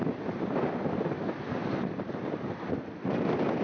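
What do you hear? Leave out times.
Gusty wind buffeting the microphone.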